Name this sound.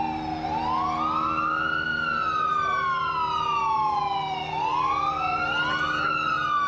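siren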